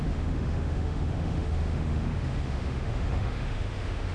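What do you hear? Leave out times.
A bass boat under way: the outboard motor drones beneath heavy wind buffeting on the microphone and rushing water.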